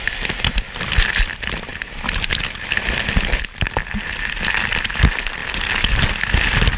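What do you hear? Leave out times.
Waterfall spray and falling water pelting the camera close up.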